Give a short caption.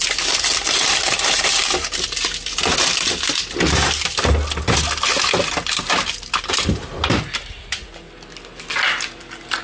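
Plastic pouches of frozen grilled steak crinkling and rustling as they are pulled from a freezer drawer and handled, with a few dull thumps of the frozen packets.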